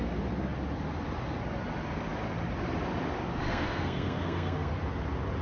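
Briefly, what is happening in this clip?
Road traffic noise at a roadside: vehicles running past.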